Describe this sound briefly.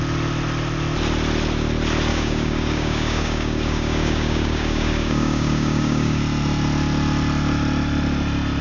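An engine running at a steady speed.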